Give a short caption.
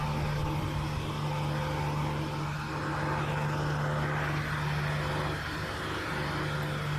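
Steady low machine hum of a running motor, holding several even tones.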